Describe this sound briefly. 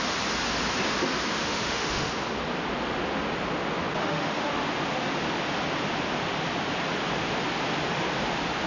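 Steady rush of fast-flowing water from a snowmelt-fed stream.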